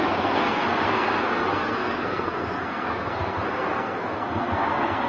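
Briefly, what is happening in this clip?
Single-car diesel railcar approaching and pulling in.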